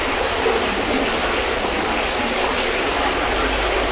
Utena, Lithuania, under the small bridge
small omni mics under the bridge
Utenos rajono savivaldybė, Utenos apskritis, Lietuva, 26 October 2020